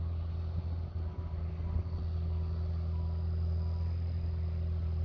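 An engine running steadily with a deep, even hum and a faint high whine, growing slightly louder about one and a half seconds in.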